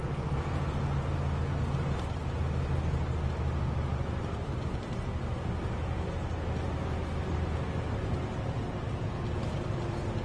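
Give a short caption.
Scania N230UD double-decker bus's five-cylinder diesel engine and road noise heard from inside the passenger cabin while travelling at speed.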